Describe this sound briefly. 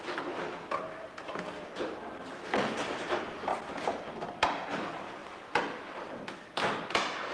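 Irregular knocks, taps and tearing noises of hands working on the wing of the 1930s Wittman Bonzo racing plane as its old fabric covering is cut from the rib stitching and peeled off.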